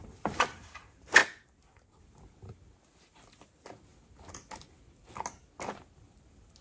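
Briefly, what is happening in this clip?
Nude patent high-heel pump pressing down on and squishing a burst tube of white cream on a hard floor: scattered soft squelches and taps at irregular intervals.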